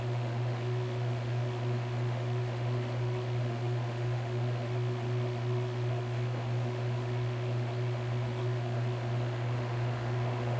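A steady low electrical hum with a hiss over it, unchanging in pitch and level.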